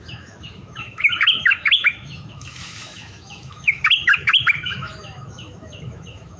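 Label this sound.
bulbul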